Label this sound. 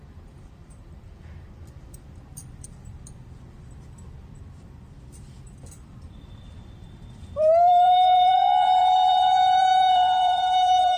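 conch shell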